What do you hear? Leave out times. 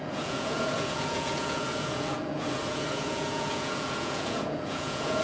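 Roland wide-format printer running a print job.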